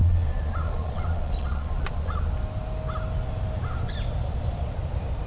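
A crow cawing, a loose series of short caws over about four seconds, over a steady low rumble. A single sharp click about two seconds in.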